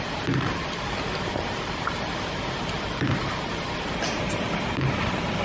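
Small wooden die thrown onto a sheet of paper on a table: three short clattering knocks, a couple of seconds apart, the last the loudest, over faint room hiss.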